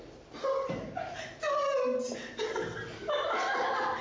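A boy chuckling and laughing in several short bursts.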